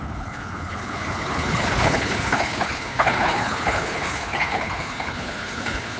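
Kintetsu electric train running past the platform: a rushing rumble that builds to its loudest about two to three seconds in, with quick clacks of the wheels over the rail joints, then slowly fades.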